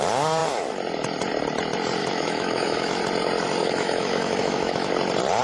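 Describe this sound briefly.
Two-stroke chainsaw running, its engine revving up and falling back several times.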